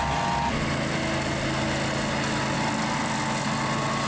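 Grillo Climber 10AWD27 ride-on brush mower's engine running steadily as it drives across grass. Its tone shifts slightly about half a second in, and it fades out at the very end.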